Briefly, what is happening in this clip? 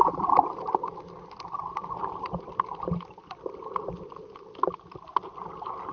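Underwater sound through a snorkeler's camera.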